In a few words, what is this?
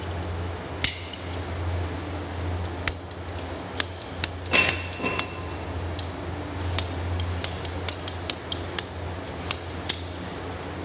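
pipe fittings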